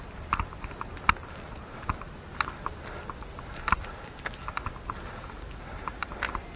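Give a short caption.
Footsteps climbing a gritty stone stairway.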